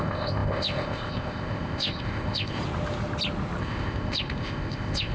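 A bird calling outdoors: about six short, high chirps, each dropping quickly in pitch, at uneven intervals over faint background haze.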